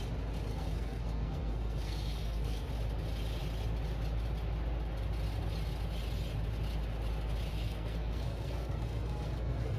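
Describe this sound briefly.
Steady low rumble of a vehicle's engine and tyres heard from inside the cab while driving at highway speed, with a hiss of road noise above it.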